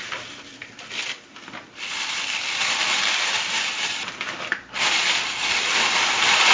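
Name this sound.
seaweed crumbling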